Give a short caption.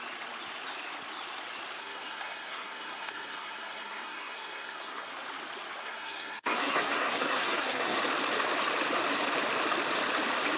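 A small woodland brook rushing and splashing over mossy rocks and little cascades, a steady wash of running water.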